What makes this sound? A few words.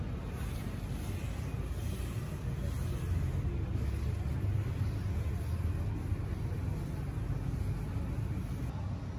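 traffic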